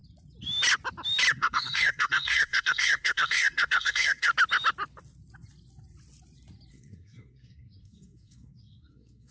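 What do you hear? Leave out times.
Grey francolin (teetar) calling loudly at close range: two long bouts of rapidly repeated, ringing notes.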